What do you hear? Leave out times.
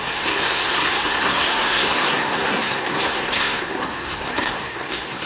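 Scattered light clinks and taps of a glass jar and utensils against a hammered aluminium saucepan as mango purée is added.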